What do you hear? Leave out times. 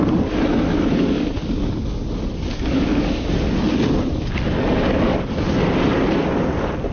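Snowboard riding down a groomed run of soft snow: a steady scraping rush of the board on the snow mixed with wind buffeting the camera microphone, rising and falling in waves.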